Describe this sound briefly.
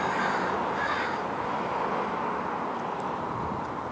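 A group of American crows cawing over one another.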